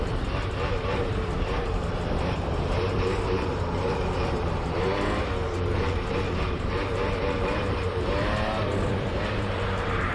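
Small two-stroke engine of a Suzuki LT80 quad running under way, its pitch wavering, with two quick rises in revs about five and eight seconds in.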